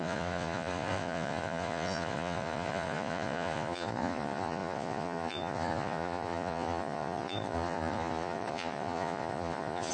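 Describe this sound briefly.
Scattered sharp metal clicks and taps from a lathe's four-jaw chuck as the jaws are tightened with a chuck key and the work is trued against a dial indicator, over a steady mechanical hum.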